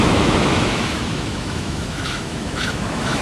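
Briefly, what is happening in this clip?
Ocean surf breaking and washing up a sandy beach.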